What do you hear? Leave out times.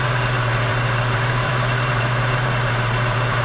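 Metal lathe running steadily with a strong low hum from its motor and drive, taking a light turning cut on a small steel pin.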